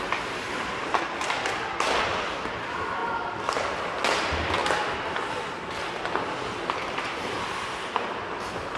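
Ice hockey play echoing in an indoor rink: skates scraping on the ice, several sharp clacks of sticks and puck, and players calling out.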